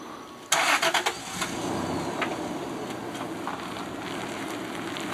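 Car engine started about half a second in, with a short loud burst of cranking, then running steadily.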